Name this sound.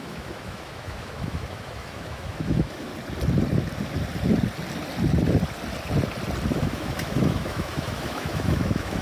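stream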